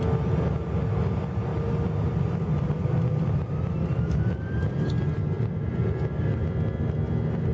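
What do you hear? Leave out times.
IAE V2500 turbofan of an Airbus A320 spooling up for takeoff, heard from the cabin seat beside it.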